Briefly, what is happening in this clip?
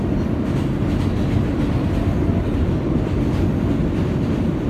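An R160 subway car running at steady speed on elevated track, heard from inside the car: a steady rumble of wheels on rail with a faint steady motor whine and a few clicks from rail joints.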